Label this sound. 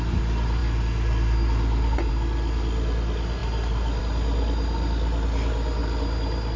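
boat engine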